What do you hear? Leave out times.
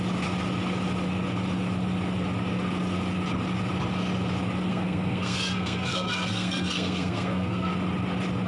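Ginger-garlic paste and fried onions sizzling in hot oil in a large kadhai.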